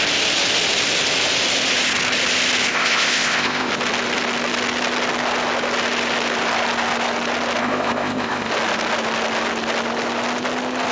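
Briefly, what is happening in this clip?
Motorcycle engine at track speed heard from an onboard camera, buried under heavy wind rush on the microphone.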